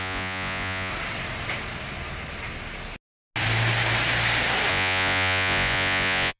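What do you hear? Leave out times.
Large coach buses and road traffic passing close by: diesel engines running and tyres hissing on wet road.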